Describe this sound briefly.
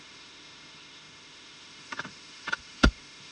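Scattered sharp clicks and knocks from hands and tools working at a tractor cab's glass door, in small groups.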